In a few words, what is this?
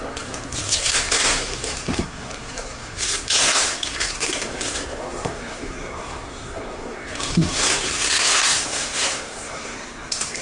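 foil wrapper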